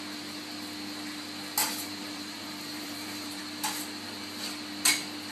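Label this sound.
chocolate scraper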